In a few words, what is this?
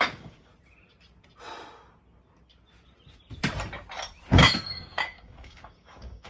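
dumbbells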